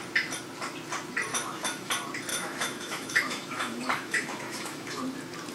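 Light, irregular clicking and tapping of small pets' claws and paws on a hardwood floor, a few clicks a second, thinning out near the end.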